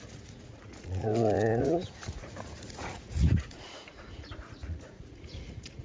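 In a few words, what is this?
voice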